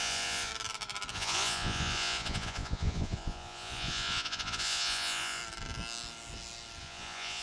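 Two-stroke engine of a Cobra youth motocross bike revving up and down as it is ridden around a dirt track, its pitch rising and falling with the throttle and gears. There are low thumps in the middle, and it grows quieter over the last few seconds.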